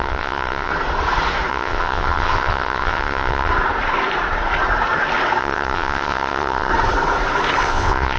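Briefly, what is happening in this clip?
Electric motor and gear drivetrain of a Traxxas TRX-6 6x6 RC crawler whining steadily as it drives, the pitch wavering slightly with throttle, over an uneven low rumble.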